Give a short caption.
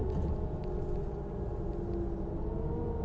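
Diesel drivetrain of a 2009 New Flyer D40LFR transit bus, heard from inside the cabin while it drives.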